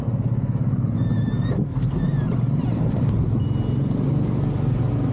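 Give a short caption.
Engine and road rumble inside the cab of a moving Toyota vehicle, steady throughout.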